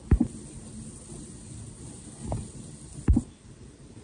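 A few light knocks and clicks of kitchenware, then a sharp, much louder knock a little after three seconds in as a glass saucepan lid is set down on the pot.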